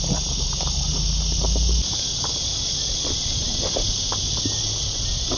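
Crickets chirring in a steady, unbroken high drone, with a few faint scattered clicks.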